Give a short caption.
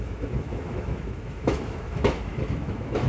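Indian Railways ICF passenger coach running along the track: a steady low rumble of wheels on rail, with sharp clacks now and then from rail joints.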